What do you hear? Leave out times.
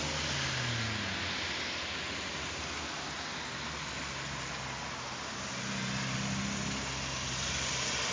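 Road traffic at a busy roundabout: cars and pickups driving round and past close by, their engines rising and falling in pitch as they slow and pull away, with tyre noise. About five vehicles pass loudly, swelling and fading over the ongoing traffic.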